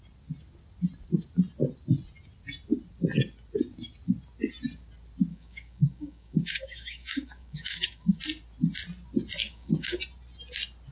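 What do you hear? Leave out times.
Footsteps crunching through dry leaves and twigs on a forest floor.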